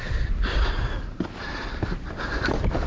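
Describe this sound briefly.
A hiker breathing hard while scrambling over rock, with the scuffs of moving over the rock.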